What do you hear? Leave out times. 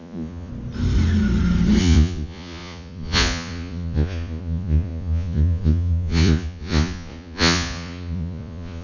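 Cordless drill/driver running in short spurts, driving fasteners into a wooden block clamped in a vise.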